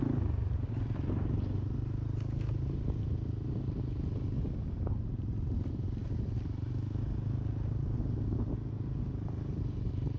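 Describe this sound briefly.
Yamaha Aerox 155 scooter's single-cylinder engine running steadily while riding at low speed.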